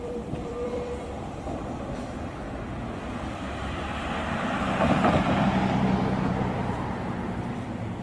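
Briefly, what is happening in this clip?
Vintage tramcar running on the tracks.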